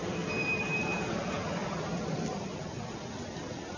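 Steady outdoor background noise, with a brief thin high tone about half a second in.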